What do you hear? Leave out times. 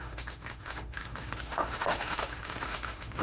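Small plastic baggie from a mystery pin pack crinkling as it is handled and opened.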